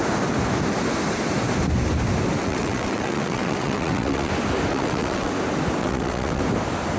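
Ocean surf breaking and washing up the beach, with wind rumbling on the microphone and a stronger gust about one and a half seconds in.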